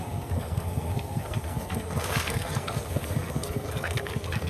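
Shallow muddy canal water sloshing and splashing as hands grope through it for fish, over a steady low rumble, with a larger splash about two seconds in.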